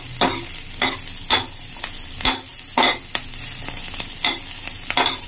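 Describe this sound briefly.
Sliced onions and cumin seeds sizzling in oil in a steel kadhai.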